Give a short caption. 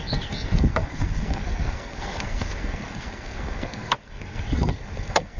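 Wind buffeting the microphone in gusts, with a few sharp clicks and knocks as the plastic panels and frame tubes of a folding hard-shell kayak are handled and fitted.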